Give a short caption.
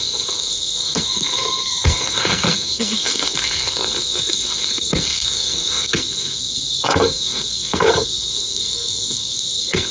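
A knife chopping into a jackfruit.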